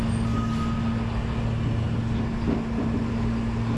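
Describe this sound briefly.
Engine of a McNeilus rear-loader garbage truck running steadily as the truck rolls slowly along, heard from the rear riding step.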